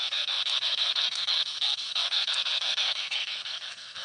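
Spirit box (a radio scanner sweeping rapidly through stations) giving a steady hiss of static with a fine, even flutter and faint clicks, easing off a little after about three seconds.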